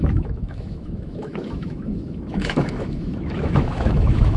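Wind rumbling on the microphone and water moving against the hull of a small boat at anchor in a swell, with a sharp knock or splash about two and a half seconds in.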